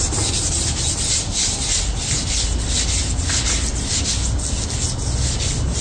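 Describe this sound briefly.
Chainsaw chain being sharpened with a hand file: rapid, repeated rasping strokes of the file across the cutters, with a few short pauses.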